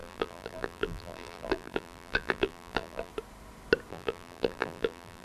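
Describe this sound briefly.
Wet mouth sounds close to a foam-covered microphone.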